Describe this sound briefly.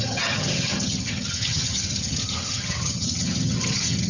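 Steady hiss of running, splashing water, with scattered small ticks of drops.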